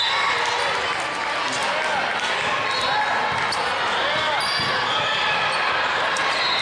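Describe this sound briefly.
Busy, echoing volleyball hall: volleyballs being hit and bouncing on the hardwood floor, with many overlapping voices of players and spectators.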